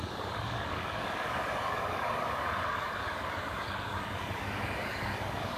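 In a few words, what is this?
car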